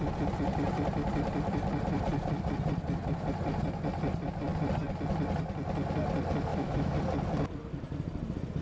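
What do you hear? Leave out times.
Small stationary engine running steadily with an even, rapid beat.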